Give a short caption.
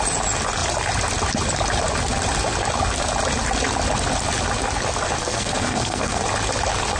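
Running water: a steady, even rush of noise, with two faint clicks along the way.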